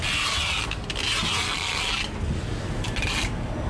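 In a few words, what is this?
packing tape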